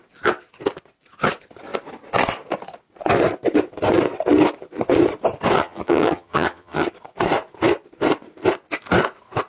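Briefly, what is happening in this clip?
Matcha-dusted ice being bitten and chewed.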